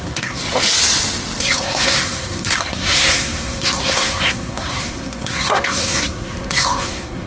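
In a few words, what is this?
frying pan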